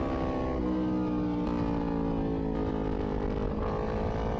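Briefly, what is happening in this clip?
Yamaha MT-10's crossplane inline-four engine heard from onboard on a track lap. The revs climb and drop as the bike accelerates and slows for corners.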